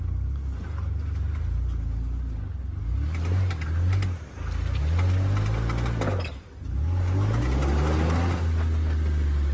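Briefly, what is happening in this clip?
Jeep engine revving up and down again and again under load as the Jeep struggles to climb a steep off-road obstacle.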